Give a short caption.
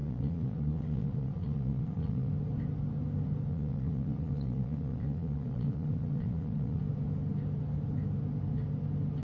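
Glassworking bench torch burning steadily, under a constant low hum and rumble, with faint light ticks now and then.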